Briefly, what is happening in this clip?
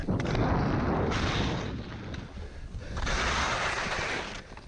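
Skis hissing and scraping through fresh powder snow in rushes that rise and fall with each turn, with wind on the camera microphone.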